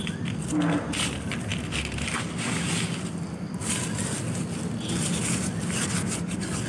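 Thin strips of shredded notebook paper rustling and crinkling in irregular bursts as hands scrunch them and rub them between the palms, crimping them into paper-grass gift filler.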